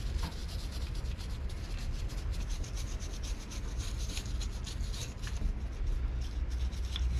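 Fast, scratchy strokes of a hand tool scrubbing and scraping grime and rust off the cast-iron block of a Pontiac 350 engine, over a steady low hum.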